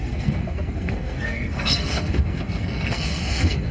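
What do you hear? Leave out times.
Romney, Hythe and Dymchurch Railway miniature train running slowly, heard from on board: a steady low rumble with a few short knocks from the wheels and carriage.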